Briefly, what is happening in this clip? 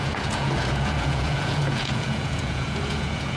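Ford E-450 box van's engine running as the van pulls away.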